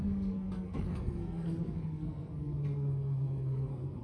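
1972 Stock London Underground train running, its motor whine falling in pitch in a few steps as the train slows, over a low rumble with scattered clicks from the wheels on the track.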